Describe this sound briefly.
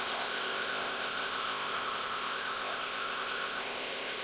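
Automated foil cutting and separation machine running: a steady hum at one pitch over a constant hiss, unchanging throughout.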